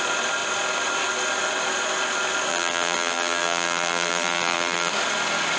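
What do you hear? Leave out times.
Milling machine cutting a hole through the aluminium skin of an aircraft floor panel.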